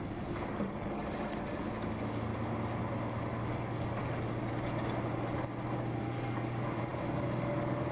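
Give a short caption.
1992 Nissan Diesel U-UA440LSN city bus heard from inside the cabin while driving.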